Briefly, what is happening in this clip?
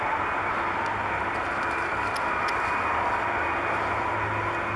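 Airbus A330 airliner on final approach with gear down, its twin jet engines giving a steady rushing drone with faint whining tones, growing a little louder as it comes closer.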